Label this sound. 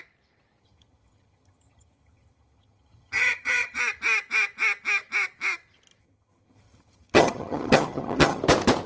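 duck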